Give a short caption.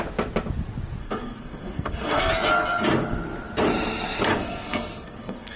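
Metal clanks, knocks and scraping from the belt, pulley and tools as a new, tight transmission belt is worked onto the variable speed pulley of an MTD lawn tractor.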